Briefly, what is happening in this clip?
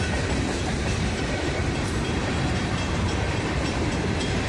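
Freight train cars (autoracks and tank cars) rolling past close by: a steady, loud rumble of steel wheels on the rails that holds without a break.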